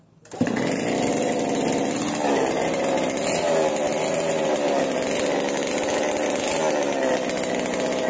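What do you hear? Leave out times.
Small two-stroke chainsaw engine pull-started: a couple of short bursts.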